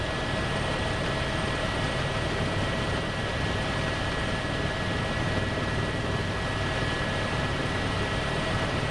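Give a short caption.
Helicopter cabin noise in flight.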